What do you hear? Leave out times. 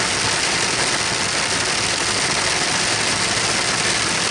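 Heavy rain mixed with hail pelting a car's roof and windshield, heard from inside the car as a loud, steady, dense hiss.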